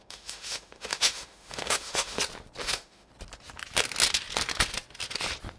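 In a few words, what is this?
paper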